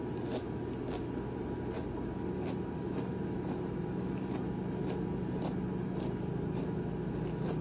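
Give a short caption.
Brush strokes through a Yorkshire terrier's long, silky coat.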